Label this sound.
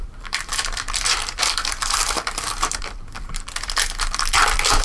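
card pack wrapper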